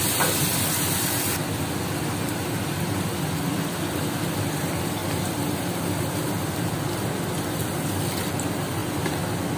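Chicken pieces in sweet soy sauce in a wok, sizzling and then simmering as a metal spatula stirs them. The sharp sizzle falls away about one and a half seconds in and gives way to a quieter bubbling, over a steady low rumble.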